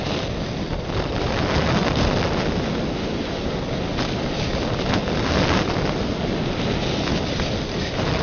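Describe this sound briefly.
Rushing wind buffeting the microphone of a skier's camera on a fast downhill run, mixed with the scrape of skis on packed snow.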